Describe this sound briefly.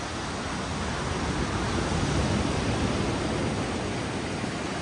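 Beach ambience.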